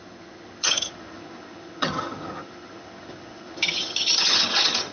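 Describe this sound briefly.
Steel bayonet parts being handled: scattered sharp metallic clicks and clinks.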